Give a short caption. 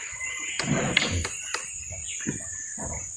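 Steady high insect drone from the riverside forest, with bird calls chirping now and then. Low voices murmur and a few sharp knocks come through.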